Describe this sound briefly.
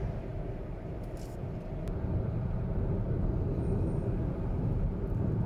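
Steady road and engine rumble of a car driving at highway speed, heard from inside the cabin.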